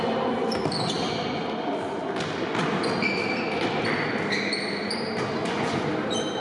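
Indoor futsal play: many short, high-pitched sneaker squeaks on the sports-hall floor, with a few sharp ball kicks, all echoing in the large hall.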